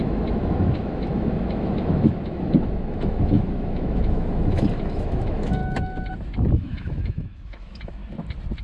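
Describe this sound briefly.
Car cabin noise while driving on a snowy highway, a steady loud rush with low rumble, broken by a few sharp knocks.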